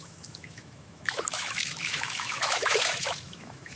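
Water splashing for about two seconds, starting a little over a second in, as a small hooked fish thrashes at the surface while it is reeled in.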